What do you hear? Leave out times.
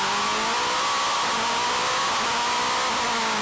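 Single-seater formula race car heard from on board, its engine pulling hard with the pitch climbing slowly and dropping back a few times as it accelerates between corners, over a steady rush of wind and road noise.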